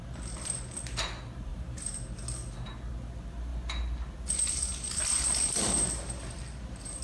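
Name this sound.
bell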